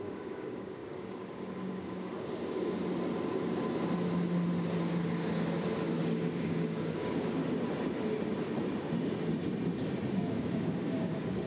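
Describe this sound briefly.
Express train pulling into a platform behind a WAP-7 electric locomotive.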